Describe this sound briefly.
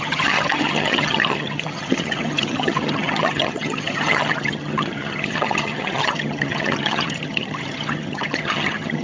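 Small waves on choppy open water lapping and splashing close by, with a steady wash and scattered short splashes and trickles.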